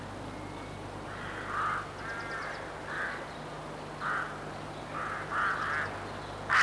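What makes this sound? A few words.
bird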